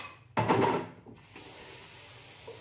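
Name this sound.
kitchen sink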